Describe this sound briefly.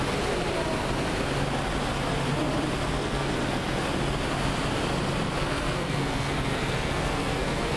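Steady rushing of circulating water with a low, constant hum underneath, from an aquarium's pumps and filtration.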